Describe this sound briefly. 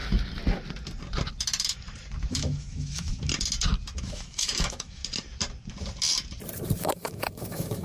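Socket ratchet wrench clicking and metal tools clinking in irregular bursts while a nut holding a ground-wire terminal on the engine block is loosened, along with the rustle of wires being handled.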